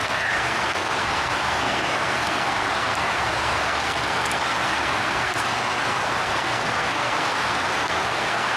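Steady, even hiss of outdoor background noise.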